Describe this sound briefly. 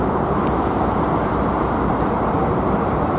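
Steady outdoor background rumble with no distinct event.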